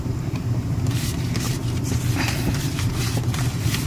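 Light rustling and faint taps of trading cards being moved and stacked by hand, over a steady low hum.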